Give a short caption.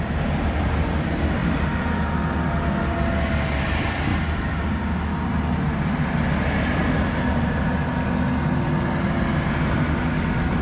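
Takeuchi TL12 compact track loader's diesel engine running steadily.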